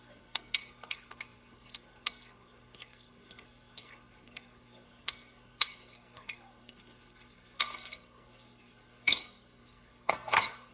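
A fork clinking and scraping against a mixing bowl as pancake batter is poured out of it into a frying pan. It gives a string of irregular sharp clicks, with louder, longer scrapes near the end.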